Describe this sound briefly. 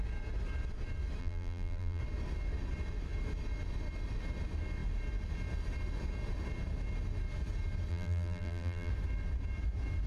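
Cars of a mixed freight train rolling past at speed: a steady heavy rumble of wheels on rail with rapid clicking, and a steady high-pitched ring over it.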